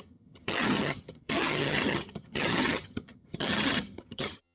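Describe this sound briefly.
Metal drum-brake parts (shoes, springs, drum) clinking and scraping as they are handled and fitted, with short ringing pings over a steady low hum.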